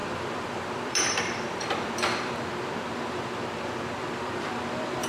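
Sharp metal knocks and clinks from handling the sheet-steel drawer and panel of a wire cutting machine stand: a hard one about a second in, a few lighter ones over the next second, and a couple more near the end.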